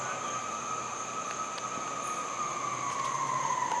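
A steady high whine over a background hiss, sliding slowly down in pitch during the last second or so.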